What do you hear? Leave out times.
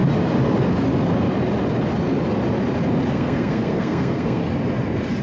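Freight train wagons rolling past at close range: a steady rumble and rattle of wheels on the rails.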